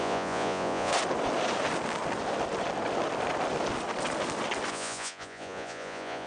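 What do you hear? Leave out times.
Alpine skis running over packed snow: a steady scraping hiss with a few sharp clicks.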